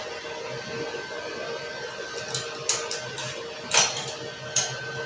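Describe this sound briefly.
Light clicks and taps from hands and a small hand tool working among the metal latch needles of a flatbed knitting machine.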